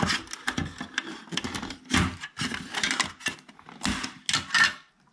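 Small flathead screwdriver prying plastic lenses off a car's interior dome-light housing: irregular plastic clicks and scraping, with sharp snaps about one and a half and three and a half seconds in.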